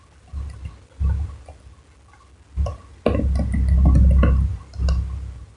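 Laptop keyboard keys clicking as a password is typed and entered at a login prompt: a few scattered single taps. About three seconds in, a louder low rumble with clicks in it runs for over a second.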